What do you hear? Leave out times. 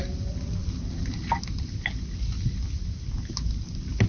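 Wooden sticks knocking and clicking as they are handled and moved, with soft crunching of dry leaves and soil.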